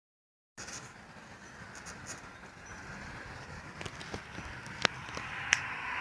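A steady mechanical running noise starts about a second in and slowly grows louder, with a few sharp clicks near the end.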